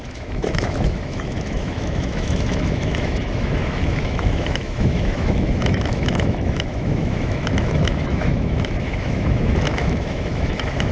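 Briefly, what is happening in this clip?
Mountain bike riding fast down a loose, sandy dirt trail: steady tyre noise on the dirt and gravel, with frequent knocks and rattles from the bike over bumps, and wind on the microphone.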